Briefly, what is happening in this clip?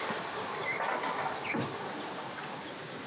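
Scattered sharp clicks and light scraping of hands working metal parts around an engine's exhaust manifold and heat shield, over a steady hiss.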